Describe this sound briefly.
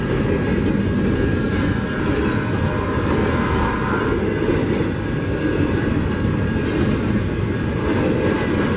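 Double-stack intermodal container cars of a freight train rolling past at speed: a loud, steady rumble and clatter of steel wheels on rail, with a thin steady squeal above it.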